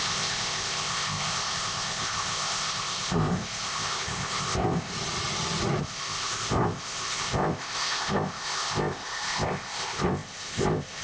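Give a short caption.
Steam locomotive pulling away: a steady hiss of steam.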